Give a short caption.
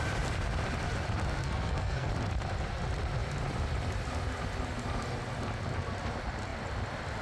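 Wind buffeting the microphone and road and traffic noise while riding a small motorcycle, a steady low rush throughout.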